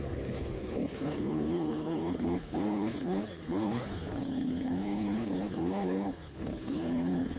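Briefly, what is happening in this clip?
85cc two-stroke dirt bike engine being ridden hard.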